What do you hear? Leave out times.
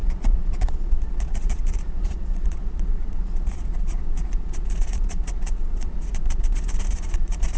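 Graphite pencil scratching across drawing paper in quick sketching and shading strokes, over a steady low hum.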